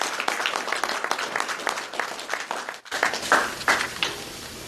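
Audience applauding, the claps thinning out and dying away about four seconds in.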